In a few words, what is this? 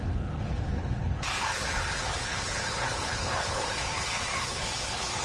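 backup alarm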